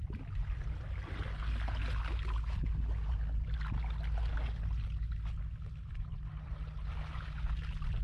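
Water sloshing and trickling while someone works in shallow water, over a steady low rumble, with a few small clicks.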